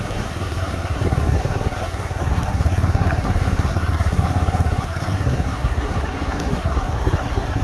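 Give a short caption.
Small motor scooter engine running at low speed.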